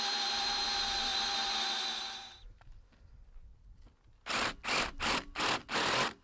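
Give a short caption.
Power drill driving 150 mm stainless steel screws down into larch roof rafters.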